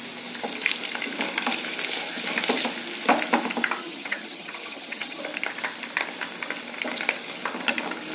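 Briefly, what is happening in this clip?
Cornflour-coated paneer cubes deep-frying in hot oil in a kadhai, a steady sizzle.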